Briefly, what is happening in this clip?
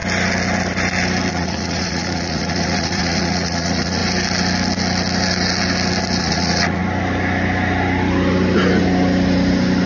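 Stick welding with a 1/8-inch 7018 electrode: the arc's steady crackle over the steady drone of a Lincoln 305D engine-drive welder.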